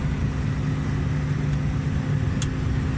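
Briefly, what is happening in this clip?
An engine running steadily at a constant speed, a low, even drone with fixed tones that does not change.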